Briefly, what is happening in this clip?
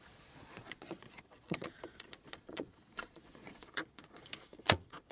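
Plastic dash trim cover being pried up with a plastic trim tool, its clips letting go: scattered clicks, scrapes and creaks of plastic.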